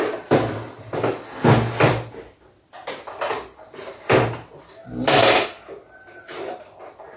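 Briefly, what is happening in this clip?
Irregular knocks and clatters of hard plastic embroidery-machine parts being handled and set down on a workbench.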